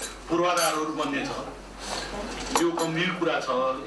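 A man speaking into a desk microphone, in short phrases with pauses, with light clinks of tableware, one sharp click just under three seconds in.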